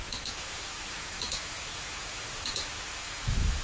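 Computer mouse button clicked three times, about a second apart, each click a quick press-and-release pair, with dull low thumps alongside over a steady low hum.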